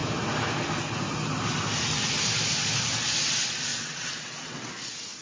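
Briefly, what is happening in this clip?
Loud, steady hissing rush with a low hum beneath it.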